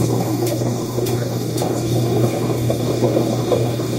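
Aquarium sponge filter bubbling, water splashing and trickling steadily, over a low steady hum, with a few small ticks scattered through.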